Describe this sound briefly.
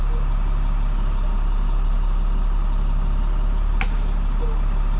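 A 2010 IC FE school bus's MaxxForce DT inline-six diesel engine runs with a steady hum, and a few light clicks or rattles come through.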